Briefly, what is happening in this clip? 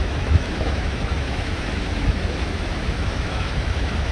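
Steady rushing outdoor ambience of a city square.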